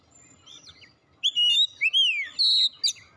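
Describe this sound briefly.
Oriental magpie-robin singing.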